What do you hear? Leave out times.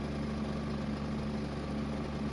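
A steady mechanical hum with a low drone that does not change.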